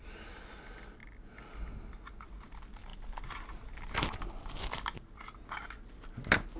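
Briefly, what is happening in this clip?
Handling noise from a plastic smoke detector being worked apart and its mounting base separated: scattered small plastic clicks, scrapes and light rustling.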